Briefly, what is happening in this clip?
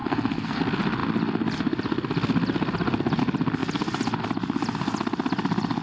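Camouflaged military helicopter running, its rotor and engine making a loud, steady, fast chop.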